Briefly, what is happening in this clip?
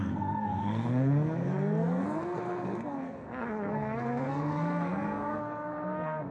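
Drift car engines revving hard, the pitch swinging up and down over and over as the throttle is worked through slides, with tyres squealing and skidding.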